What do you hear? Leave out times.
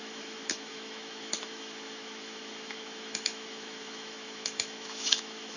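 Computer mouse clicking: about ten short, sharp clicks scattered irregularly, some in quick pairs like double-clicks, over a faint steady hum.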